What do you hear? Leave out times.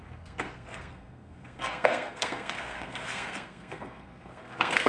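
Paper grocery bag rustling as it is set on a table and groceries are taken out and put down.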